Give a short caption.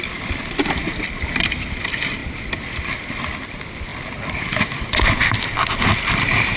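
Wind and water noise on a body-worn camera's microphone beside the sea, with a few sharp handling knocks.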